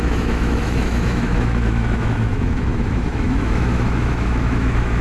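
BMW R1200GSA's boxer-twin engine running steadily at cruising speed, with road and wind noise.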